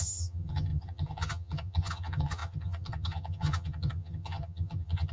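Computer keyboard being typed on: a quick, uneven run of keystrokes starting about half a second in, as a line of text is entered.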